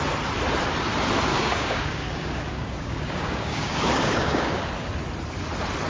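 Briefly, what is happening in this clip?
Sea waves breaking and washing up on the shore at the water's edge.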